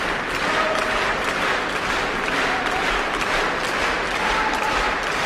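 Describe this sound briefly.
A large concert-hall audience applauding steadily, a dense, even clapping that holds at one level throughout.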